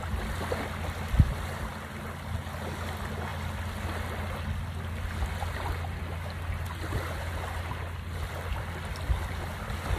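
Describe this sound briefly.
Small sea waves lapping and washing on a sandy shore, with now and then a short low rumble of wind on the microphone.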